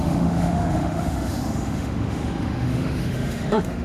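A motor vehicle running on the road, a steady low engine rumble with a hum in the first second or so.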